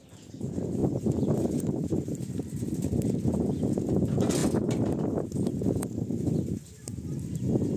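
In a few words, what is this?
wind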